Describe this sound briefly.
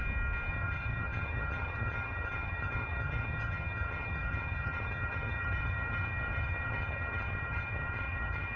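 Railroad crossing warning bell starts ringing rapidly and continuously as the crossing signals activate for an approaching light rail train.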